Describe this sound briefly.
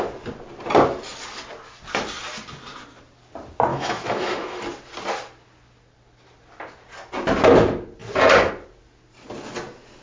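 A large cardboard box being cut open and unpacked: irregular rustling, scraping and knocking as the tape is cut, the flaps are pulled open and the packing inside is handled, with a couple of short pauses.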